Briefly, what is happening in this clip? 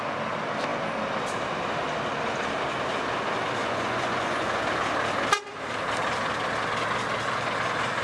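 Scania 164 truck's V8 diesel engine running as the tractor-trailer drives past.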